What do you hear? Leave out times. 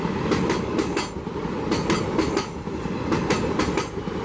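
ALCO WDM3D diesel locomotive passing close by at speed.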